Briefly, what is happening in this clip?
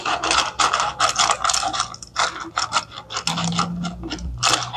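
Plastic toy washing machine being worked by hand.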